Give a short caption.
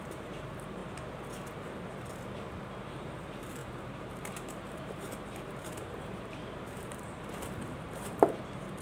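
Scissor blades scraping and snipping into a hand-held mothball cake: faint scattered scratches and crackles over a steady hiss.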